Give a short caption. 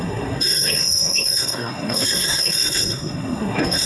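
Train wheels squealing on the rails: a high-pitched squeal that cuts in and out again and again over the low rumble of the passing train.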